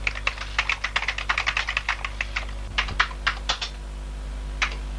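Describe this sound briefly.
Fast typing on a beige desktop computer keyboard.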